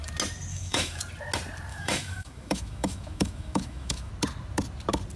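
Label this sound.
chopping, pestle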